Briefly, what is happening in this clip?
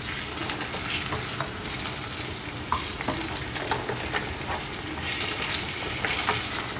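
Cabbage, carrots and potatoes cooking in a large aluminium pot, a steady sizzling hiss. Scattered light clicks and knocks come from a wooden spatula stirring and from pieces of vegetable dropping in.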